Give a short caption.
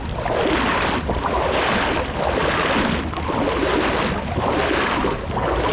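Shallow creek water running steadily over rocks.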